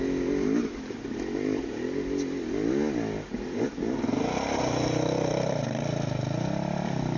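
Dirt bike engines revving in short blips, the pitch rising and falling about once a second. From about four seconds in, a louder and steadier engine sound takes over.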